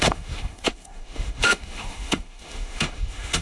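Steel ice spud bar chipping into lake ice in steady repeated strikes, about seven sharp impacts, each a little under a second apart.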